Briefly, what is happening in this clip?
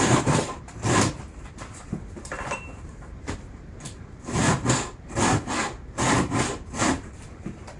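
Hand file rasping across the cutting teeth of a chainsaw chain in short strokes. The strokes come in sets of three to five.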